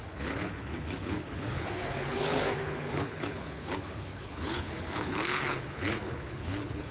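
Monster truck's supercharged V8 engine revving hard, its pitch sweeping up and down over and over, with sharp louder bursts about two and five seconds in.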